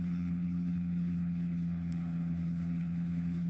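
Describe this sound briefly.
Ultralight trike's engine and pusher propeller droning steadily in cruise flight: a constant low hum with a hiss of rushing air over it.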